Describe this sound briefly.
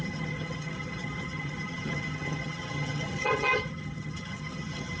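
A vehicle horn toots in short blasts.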